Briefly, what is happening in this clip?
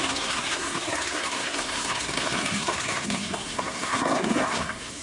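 Crane Plumbing Atlas toilet flushing.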